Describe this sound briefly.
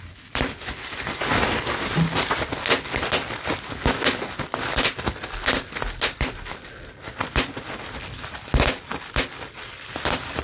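Plastic bubble wrap being popped by hand.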